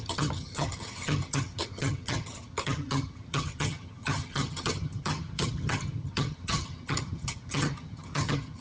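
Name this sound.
basketball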